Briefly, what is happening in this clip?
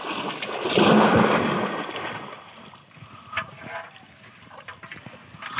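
Splashing in shallow muddy water as bamboo cone fish traps are plunged down and hands grope inside them.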